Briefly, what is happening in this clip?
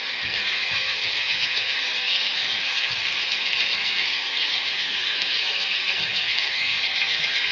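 N scale model passenger trains running on the track: a steady, high whirring rattle of small metal wheels on the rails and the locomotive motors.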